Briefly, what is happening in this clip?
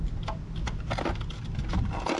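Steel ratchet, extension bar and sockets of a 1/4-inch Proxxon socket set clicking and clinking against each other and the metal case as they are taken out and fitted together: about half a dozen sharp, irregularly spaced clacks.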